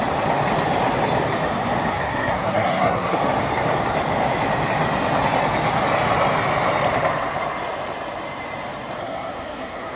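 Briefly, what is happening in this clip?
Two express trains made up of ICF coaches passing each other at speed on adjacent tracks: a steady rumble of wheels running on the rails.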